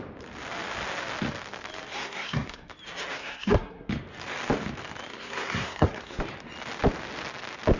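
Consumer fireworks bursting overhead: a loud bang at the start, then a steady crackling hiss broken by single sharp bangs about once a second.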